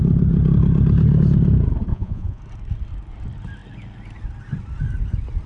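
Boat outboard motor running steadily, then dropping away sharply about one and a half seconds in, leaving a much quieter background with a few faint knocks.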